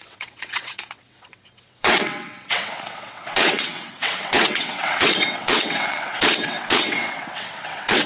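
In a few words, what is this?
shotgun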